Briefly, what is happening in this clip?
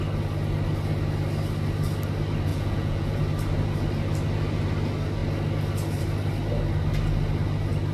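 A steady low machinery hum that holds the same pitch throughout.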